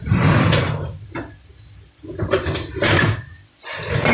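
Three scraping, sliding sounds about a second each from a stainless steel pot on a gas hob as the lumps of butter in it are moved about.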